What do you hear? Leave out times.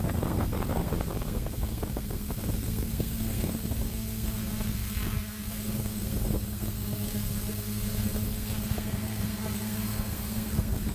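Radio-controlled model airplane's motor and propeller running at a steady pitch, with wind buffeting the onboard microphone in gusts.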